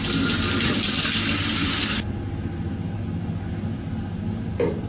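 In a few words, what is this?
water tap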